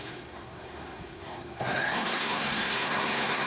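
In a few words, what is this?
paper shredder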